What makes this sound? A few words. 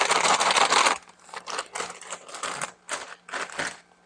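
plastic bag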